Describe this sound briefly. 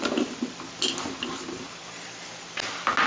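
Light metal clicks and scrapes of a Torx screwdriver working the cover screws of an old hard drive's metal case.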